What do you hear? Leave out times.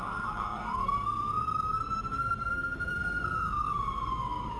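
Emergency vehicle siren on a city street.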